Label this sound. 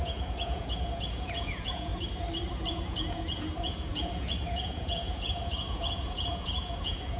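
birds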